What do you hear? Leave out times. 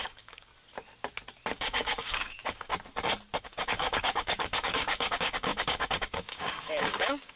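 Small hand saw cutting a slit through the wall of a plastic five-gallon bucket, rapid back-and-forth rasping strokes in three bouts with short pauses between.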